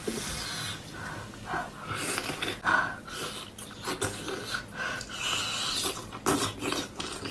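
Close-up wet eating sounds of a person biting, chewing and slurping a whole octopus: many short wet smacks and clicks with breathing between them. The sound cuts off suddenly near the end.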